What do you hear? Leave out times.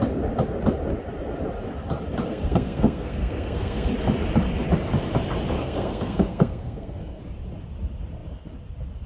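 Railway carriages rolling past with a steady clickety-clack of wheels over the rail joints and a low rumble. A hiss of steam comes with the steam locomotive at the rear.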